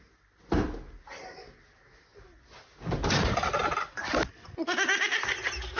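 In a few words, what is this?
laughter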